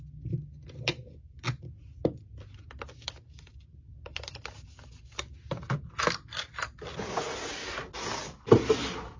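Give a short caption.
Packing sounds made by hand.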